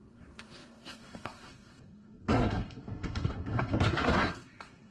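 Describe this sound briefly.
Stock plastic front bumper of a Jeep Wrangler being yanked free by hand. A few light clicks come first.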